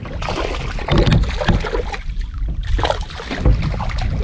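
Irregular splashing and sloshing of water around a small fishing boat, with a steady low rumble underneath.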